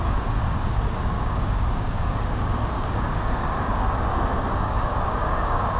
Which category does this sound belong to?
Soundscapes > Nature